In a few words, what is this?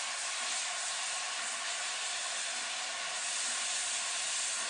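steam locomotive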